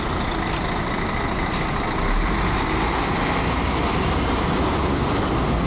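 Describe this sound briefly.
A Karlsruhe Stadtbahn dual-voltage tram passes close by on street track amid steady road traffic.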